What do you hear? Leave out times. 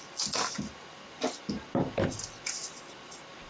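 Scissors and paper strips handled on a worktable: scattered light rustles and clicks.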